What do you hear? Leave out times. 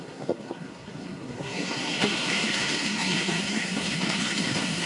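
A fishing boat's net-hauling machinery runs steadily, a mechanical hiss with a few held tones, as the net and its floats are hoisted.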